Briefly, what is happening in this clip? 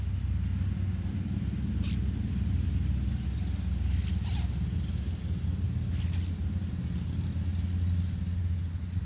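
Steady low rumble throughout.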